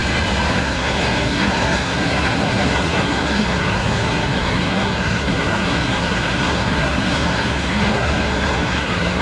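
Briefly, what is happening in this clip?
Freight train of open wagons rolling past at speed: a loud, steady rumble with wheels clattering over the rail joints, and a faint high tone running through it.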